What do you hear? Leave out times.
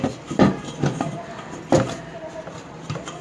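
Stainless-steel top plate of a household flour mill clattering as it is handled and fitted into place: a run of light metal clicks and scrapes, with two sharper knocks that ring briefly.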